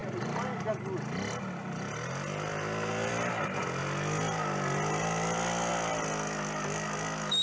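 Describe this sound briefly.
Small motorcycle engine revving up and down under load as the bike is pushed and ridden through a shallow stream at a washed-out bridge.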